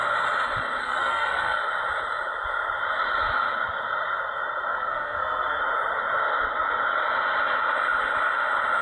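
Steady rushing roar of a KLM Boeing 777's jet engines as the airliner rolls out on the runway after touchdown, spoilers raised. The roar swells and eases gently without a break.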